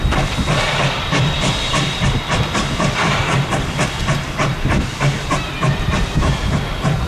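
Baldwin steam locomotive working past at close range, its exhaust beating out quick, even chuffs, about five a second. Steam from the open cylinder cocks hisses underneath.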